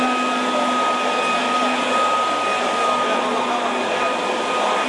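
A small motor running with a steady whirr and a faint, steady whine.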